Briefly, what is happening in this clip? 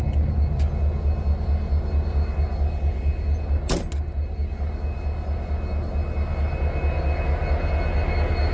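Diesel-electric freight locomotive engines running with a loud, steady low rumble.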